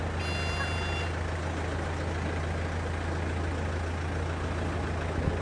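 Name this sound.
bus engine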